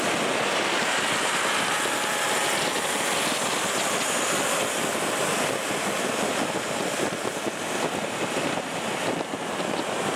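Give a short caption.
Several motorcycle engines running at riding speed, with wind buffeting the microphone of the camera on a moving motorcycle; a steady, loud noise throughout.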